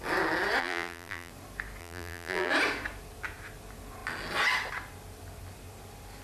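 A fork scraping across a plastic cutting board as it shreds green plantain peel into strands, in three short rasping strokes about two seconds apart, with a few light ticks between them.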